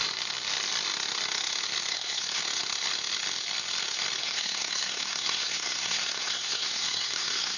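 MIG welding arc of an R-Tech MIG180 inverter welder with a spool gun, feeding 1 mm aluminium wire onto 4 mm aluminium plate at about 130 amps with the voltage turned up. It strikes right at the start and then runs as a steady, dense crackling hiss.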